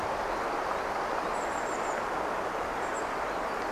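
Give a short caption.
Steady rush of a shallow mountain river flowing over stones.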